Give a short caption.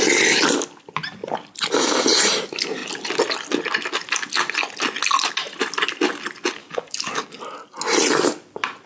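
Close-up eating sounds: chewing and slurping of spicy jjamppong noodle soup and broth-soaked rice, with crunching of kimchi. A handful of louder, longer slurps stand out among the steady chewing.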